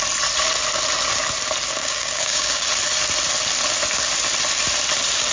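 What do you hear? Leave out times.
Raw chicken fillet pieces sizzling in hot oil in a frying pan as they start to fry.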